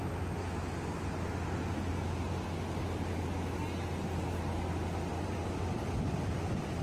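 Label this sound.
runoff water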